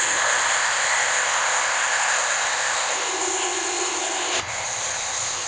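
Steady, loud whirring hiss of Boston Dynamics Handle warehouse robots running as they lift boxes, with a faint hum under it. It drops a little in level near the end.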